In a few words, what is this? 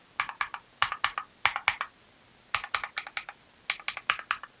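mechanical keyboard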